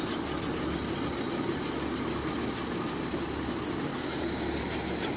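Kubota DC-105X combine harvester's diesel engine running at a steady idle while it warms up after being started.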